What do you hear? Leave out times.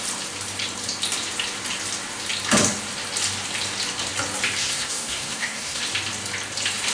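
Vietnamese spring rolls (nem) deep-frying in a pan of hot oil.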